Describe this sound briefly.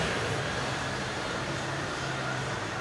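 Steady city traffic noise, with a faint conversation underneath.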